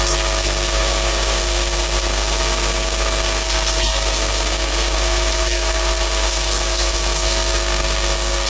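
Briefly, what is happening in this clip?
Steady electrical mains hum with a stack of buzzing overtones and a faint hiss, unchanging throughout.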